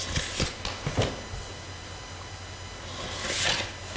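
Tarot cards being handled on a cloth-covered table: a few light taps and snaps in the first second or so, then a short papery swish of cards near the end.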